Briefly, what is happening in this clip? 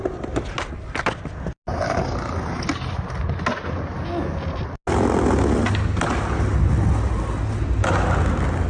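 Skateboard wheels rolling on concrete with a steady rumble, broken by many sharp clacks of the tail popping and the board landing.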